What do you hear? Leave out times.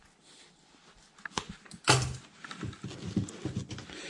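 Hands working a foam sponge and plastic filter parts.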